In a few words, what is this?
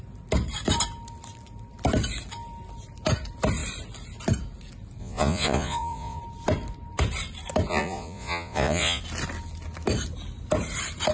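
pickaxe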